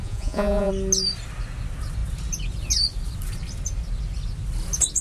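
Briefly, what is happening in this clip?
Small aviary finches chirping, with short high calls scattered throughout, over a steady low rumble.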